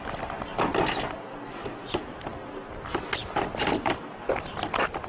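Knocks and footsteps on a dumpster's ridged lid: a couple of louder thuds about half a second in, then a run of lighter knocks between about two and a half and four and a half seconds in, over a steady hiss.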